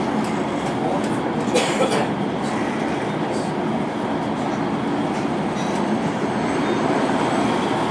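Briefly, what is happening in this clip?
Passenger train running at speed, heard from inside the carriage: a steady rumble of wheels and running gear.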